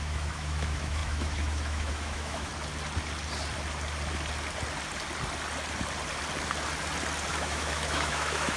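Shallow stream running and trickling over stones, a steady rushing that grows louder near the end as it gets closer. A low steady hum sits underneath.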